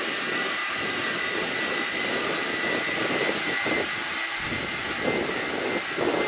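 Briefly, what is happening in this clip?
Boeing 747-400 freighter's four jet engines running at high thrust: a steady high whine over a rough, gusting rumble.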